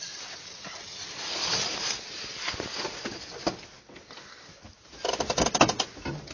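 Steps crunching on loose gravel and rock, with a quick run of sharp crunches and clicks about four and a half to six seconds in.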